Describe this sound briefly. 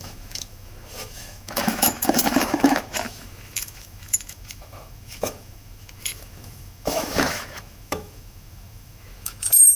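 Small metal hose fittings clinking as they are handled and set down.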